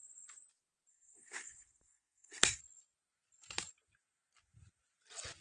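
Footsteps crunching through dry leaf litter, about one step a second.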